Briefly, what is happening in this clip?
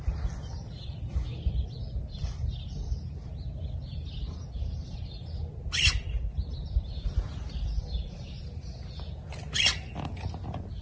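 Small birds chirping and twittering on and off, with a few short, sharper chirps standing out, over a steady low rumble.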